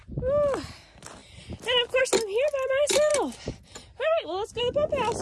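A voice making wordless, pitched sounds: a few short rising-and-falling notes in groups, with no words.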